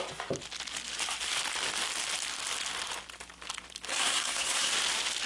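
Tissue paper and crinkle-cut paper shred rustling and crinkling as a tissue-wrapped package is handled, in two long stretches with a short pause in the middle.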